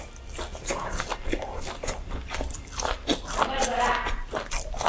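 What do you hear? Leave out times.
Close-miked eating of a spiced grilled meat skewer: biting and chewing, heard as a dense run of short mouth clicks.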